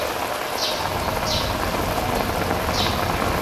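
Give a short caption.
Liquid simmering in a wok, a soft steady hiss, over a low hum.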